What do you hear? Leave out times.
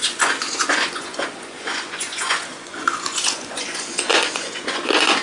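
Close-up sounds of two people chewing a meal of polao rice, chicken roast and mutton curry eaten by hand, with many short, wet clicks and smacks from the mouth.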